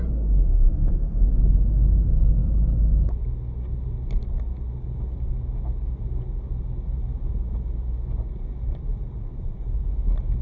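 Steady road and engine rumble heard from inside a moving car. Near the end a car horn sounds once, a single steady tone held for just over a second.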